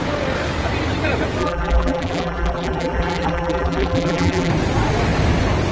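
Motorboat engine running with a steady low rumble, with faint voices in the background.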